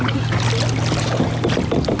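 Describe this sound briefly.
Water splashing and sloshing around a kayak as a person swims close alongside.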